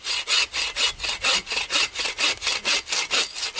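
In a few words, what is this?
hand saw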